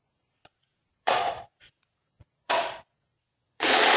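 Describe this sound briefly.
Three upside-down plastic cups being shuffled across a tiled floor in a shell game.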